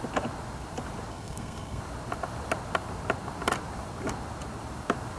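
Scattered light clicks and taps, about ten over a few seconds, from a cable's round connector being handled and fitted into the portable magnetometer console.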